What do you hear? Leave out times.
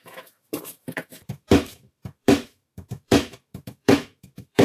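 Irregular sharp clicks and taps from objects being handled.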